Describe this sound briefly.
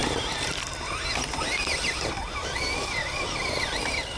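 Electric motor and drivetrain of an Element RC Gatekeeper rock crawler whining, the pitch wavering up and down with the throttle.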